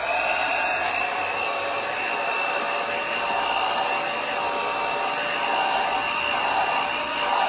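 Irresistible Me Black Diamond hair dryer with a diffuser attached, coming on at the start and running on high speed and high heat: a steady, loud rush of air with a thin high whine, wavering a little as the diffuser is worked through the hair.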